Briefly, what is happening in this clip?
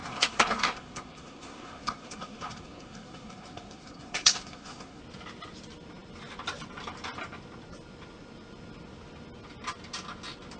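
Scattered light clicks, knocks and scrapes of thin plywood stringers and bulkhead panels being handled and fitted, with a few sharper knocks at irregular intervals.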